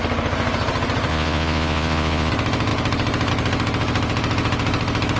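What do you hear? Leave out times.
Wooden boat's inboard engine running steadily under way, loud and close, with a fast even beat.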